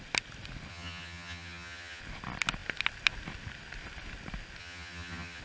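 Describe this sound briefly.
Steady rain falling on a river.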